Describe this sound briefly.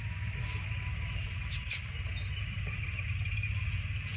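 Steady high drone of insects.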